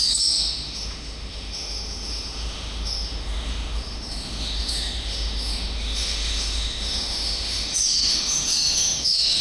Tikamgarh, Madhya Pradesh, Inde - Birds ballet
Inside the King's cenotaph, one can hear a ballet of birds coming in and out.
Uttar Pradesh, India